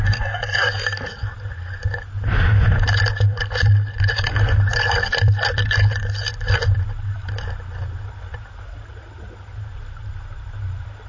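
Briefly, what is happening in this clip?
Muffled water noise and knocking heard through a GoPro Hero 2's waterproof housing mounted on a cod jigger underwater, with a low hum underneath.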